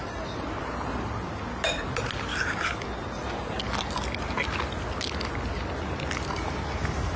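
A sharp clink of cutlery on tableware about one and a half seconds in, then scattered light clinks and scrapes of a fork in a bowl and of a glass, over a steady low background hum.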